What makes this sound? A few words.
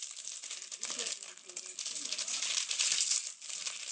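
card pack wrapper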